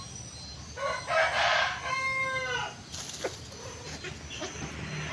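A rooster crows once, about a second in. The call lasts about two seconds: a rough start, then a held note that drops at the end.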